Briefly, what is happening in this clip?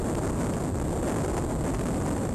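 Constant loud rush of air over the onboard camera's microphone of a Multiplex Cularis model glider in flight, with a thin steady high whine above it.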